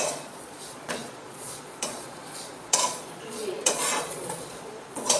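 Steel spatula stirring and scraping grated coconut, semolina and nuts around a steel kadhai as the filling roasts, about one stroke a second.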